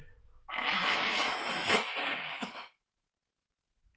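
A person blowing their nose into a tissue: one noisy blow lasting about two seconds, from someone with a head cold.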